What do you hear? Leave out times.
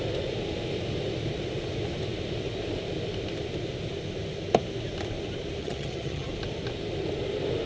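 Wind rushing past a Swift rigid-wing hang glider's cockpit in flight, swelling and easing slowly as the airspeed rises and falls through the wingovers. A few sharp clicks stand out.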